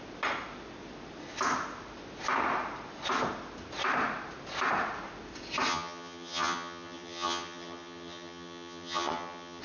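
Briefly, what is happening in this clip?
Kitchen knife chopping through daikon radish onto a wooden cutting board.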